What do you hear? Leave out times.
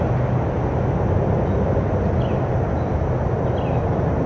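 Woodland ambience.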